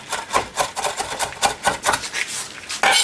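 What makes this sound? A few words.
knife chopping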